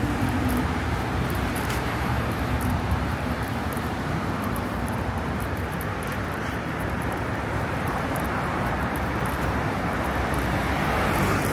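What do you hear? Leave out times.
Steady road traffic on a busy city road: engines and tyres of vehicles passing.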